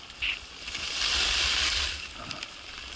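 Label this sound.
skis on snow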